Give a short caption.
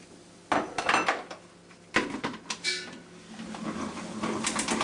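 Plastic salad spinner: a few knocks and clatters as the basket and lid are fitted.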